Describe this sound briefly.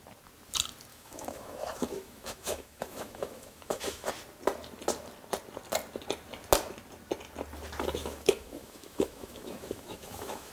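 Close-miked chewing of a Korean street-style toast sandwich: irregular wet mouth clicks and soft crunches as the bread and filling are bitten and chewed.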